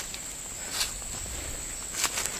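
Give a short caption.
Footsteps crunching on dry leaf and bamboo litter, a few uneven steps. Under them runs a steady high-pitched insect drone.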